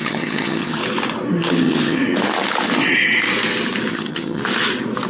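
Crinkling and rustling of a foil tea packet being handled and tipped over a saucepan, as loose tea leaves go into the milk. There is a steady hiss underneath and a brief voice sound about one and a half seconds in.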